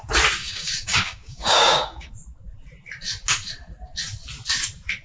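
Sheets of paper rustling as they are handled and turned, in a series of short bursts, with one sharp click about three and a half seconds in.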